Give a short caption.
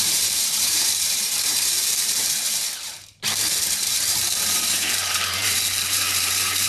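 Electric mini chopper grinding whole spices for a dry cure. A series of knocks and taps comes first.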